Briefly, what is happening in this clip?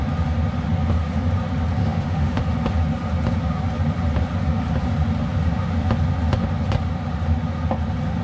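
Steady drone of a kitchen exhaust fan: a low hum with several held tones. Over it come faint scattered ticks and scrapes of a wooden spatula stirring fried rice in a nonstick pan.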